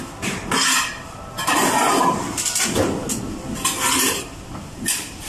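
Trowel scooping cement mortar from a pan and packing it into a wall chase over electrical conduit: a series of irregular scrapes and clinks of the blade on the pan and wall.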